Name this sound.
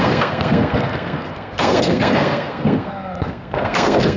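rifle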